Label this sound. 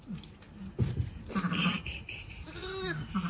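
bleating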